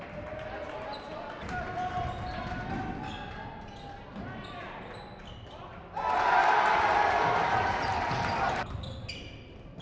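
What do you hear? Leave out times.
Basketball game in a gym: a ball dribbling on a hardwood floor, with players' and spectators' voices throughout.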